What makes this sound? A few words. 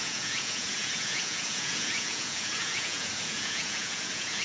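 ambient noise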